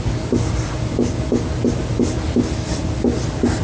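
Chalk writing on a blackboard: a series of about eight short taps and strokes, a few each second, in a quiet room.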